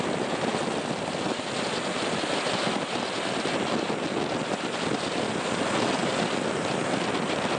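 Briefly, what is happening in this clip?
Motorcycle engines running as the bikes ride along, mixed with a steady rush of wind on the microphone.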